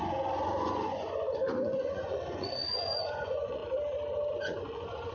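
Motor vehicle engine running at low speed, with a sharp knock a little over a second in.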